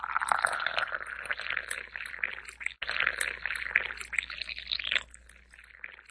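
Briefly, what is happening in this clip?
Coffee being poured into a ceramic mug.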